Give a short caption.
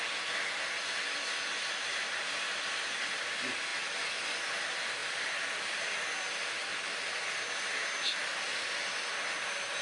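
Vacuum cleaner running steadily through its hose, the brush nozzle being drawn over a dog's short coat, with a faint high whine from the motor.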